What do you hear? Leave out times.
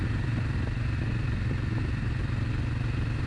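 Suzuki Intruder VS800's V-twin engine running steadily while the motorcycle cruises at an even pace.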